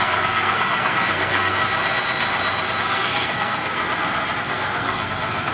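HO scale model trains running on the layout: a steady rush of wheels rolling on the rails, with a few faint clicks.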